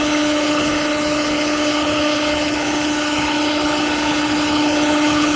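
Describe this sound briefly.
Hydraulic power pack of a vertical clothes baler running with a steady hum.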